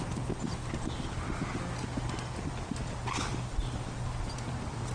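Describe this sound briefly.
Hoofbeats of a ridden horse moving over sand arena footing: a faint, irregular run of soft thuds.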